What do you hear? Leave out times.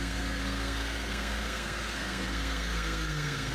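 Shop vacuum running steadily while its flat nozzle sucks metal chips off a milling machine's vise, the pitch of the airflow sliding up and down again and again as the nozzle moves.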